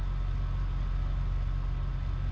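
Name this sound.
boat engine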